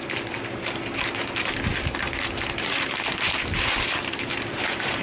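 Clear plastic wrapping crinkling and crackling as it is handled and peeled off a small item, a dense run of crisp crackles.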